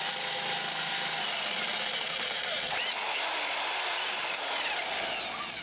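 Corded electric drill boring into the steel frame of a walk-behind mower to enlarge bolt holes. It runs with a steady, loud grinding, and the bit squeals in a pitch that wavers up and down as it cuts the metal. The drill winds down near the end.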